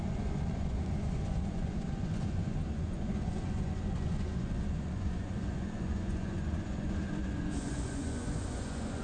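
Cabin noise of a KAMAZ-6282 electric bus on the move: a steady low rumble from the road and running gear, with a faint whine from the electric drive. Near the end the whine falls slowly in pitch as the bus slows, and a hiss comes in.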